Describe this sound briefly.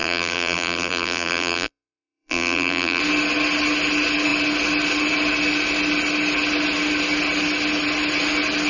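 Steady machine hum and whir inside an enclosed Ferris wheel gondola, with a constant low drone and a higher whine.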